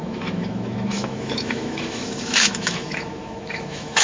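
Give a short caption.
A person chewing a bite of a tortilla wrap holding an extra crispy chicken tender and mac and cheese, with soft crunches and wet mouth noises.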